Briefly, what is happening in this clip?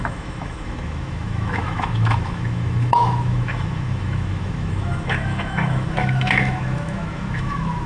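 Kitchen tap running as water fills a rubber balloon at a stainless steel sink, with scattered clicks and knocks from handling.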